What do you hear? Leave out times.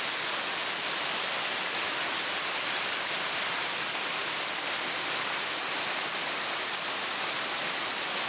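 Small waterfall and creek cascading over boulders: a loud, steady rush of water.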